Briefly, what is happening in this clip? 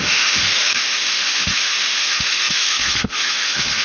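Aluminium cylinder of a Yamaha RD50 being rubbed in circles on 400-grit wet sandpaper over a sheet of glass: a steady scratchy hiss.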